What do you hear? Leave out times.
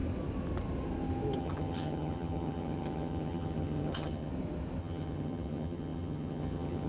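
Alstom metro train running and slowing as it pulls into an underground station platform, heard from inside the car.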